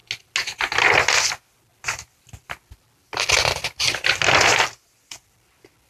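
Pages of a 1961 LOOK magazine being turned by hand: two bursts of paper rustling, one about a second in and a longer one past the middle, with a few small crinkles and flicks between and after.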